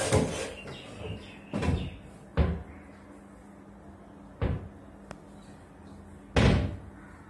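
Hinged engineered-wood door panels of a box bed's headboard cabinet being swung open and shut, knocking and banging against the frame about six times; the loudest bang comes about six seconds in.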